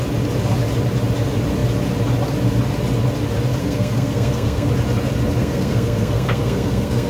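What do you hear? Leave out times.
Chicken pieces deep-frying in a large wok of hot oil, a steady sizzle over a loud, steady low roar.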